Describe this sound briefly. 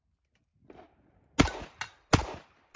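Revolver being fired rapidly at steel plate targets.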